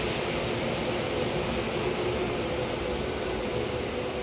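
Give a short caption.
Taiwan High Speed Rail 700T trainset running through an underground station platform without stopping.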